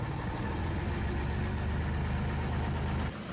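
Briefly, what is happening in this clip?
Full-size diesel locomotive engine running steadily with a deep, even drone.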